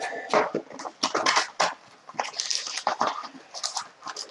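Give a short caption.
Plastic wrapping and cardboard packaging of a box of hockey cards crinkling and tearing as it is opened by hand, in irregular short rustles and snaps.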